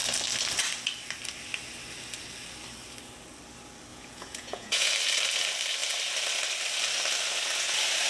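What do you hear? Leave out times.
Food stir-frying in a hot pan.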